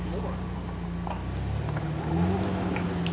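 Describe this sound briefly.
Jeep Wrangler TJ engine running at low revs while crawling up a rough trail.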